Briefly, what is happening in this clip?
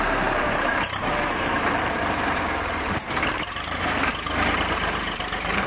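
ACE 550 NG tractor's diesel engine running while the backhoe digs soil.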